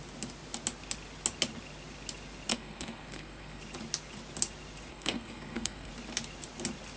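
Lock pick and tension wrench clicking against the pins inside an Avocet pin-tumbler padlock. The small metallic clicks are faint and irregular, a few a second, as the pins are worked under tension.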